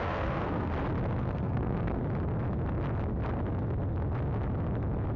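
Heavy wind buffeting on a moving ride-mounted camera's microphone, with rattling from the tyres over loose gravel and stones, from about a second in.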